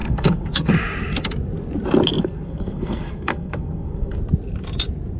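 Metal fishing tackle being handled: hooks, lure and wire clinking and rattling, with scattered knocks and scrapes and one louder knock near the middle.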